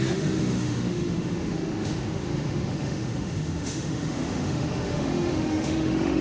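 Steady roadside traffic noise, with a vehicle engine running close by.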